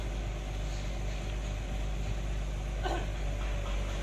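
Excavator diesel engine running steadily at idle, a low, even drone. A brief short sound cuts across it about three seconds in.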